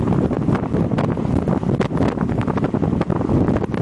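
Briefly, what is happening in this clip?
Steady, loud wind buffeting the microphone of a camera on a moving vehicle, with the vehicle's running and road noise underneath.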